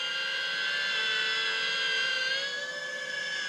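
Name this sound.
drone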